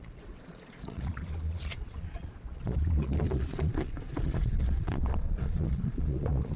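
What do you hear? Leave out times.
Canoe being paddled, heavy wind buffeting the camera microphone as a loud low rumble, with irregular sharp knocks from the paddling.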